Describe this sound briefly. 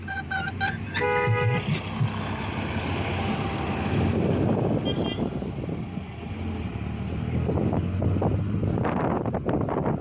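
Road noise and wind buffeting the microphone of a moving vehicle on a highway, fluttering unevenly throughout.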